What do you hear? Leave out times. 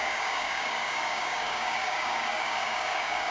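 Handheld hair dryer running steadily, blowing on hair: an even rush of air with a high whine in it.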